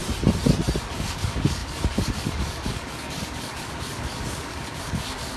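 Hand wet-sanding of a freshly painted patch on a car bumper: a sanding pad rubbed back and forth over the wet paint, with light pressure, in a run of short scratchy strokes.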